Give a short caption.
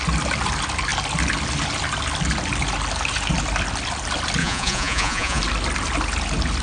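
Water trickling and splashing steadily down a driftwood waterfall feature into a small pond.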